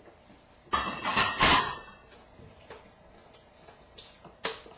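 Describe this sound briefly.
Kitchen items being handled on a counter.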